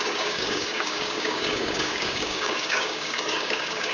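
Hot water running steadily from a sink faucet into a bucket, filling it.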